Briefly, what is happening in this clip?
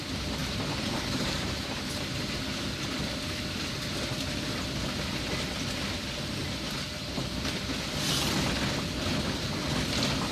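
Road noise inside a car driving over a rough, wet, unsealed road: a steady low rumble of engine and tyres.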